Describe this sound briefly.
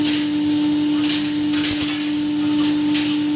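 Impact pulverizer (hammer mill) grinding dried turmeric, running with a steady hum and rush of air, with irregular sharp crackles as pieces are shattered inside.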